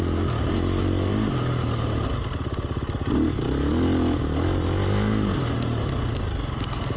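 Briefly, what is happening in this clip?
KTM 350 XC-F dirt bike's single-cylinder four-stroke engine, heard up close from a handlebar mount, revving up and down again and again while riding a tight trail, with the clatter of the bike over rough ground.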